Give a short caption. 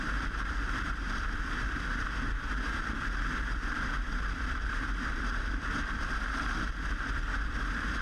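Steady rushing wind and road noise on a microphone carried along on a moving bicycle, loud and unbroken.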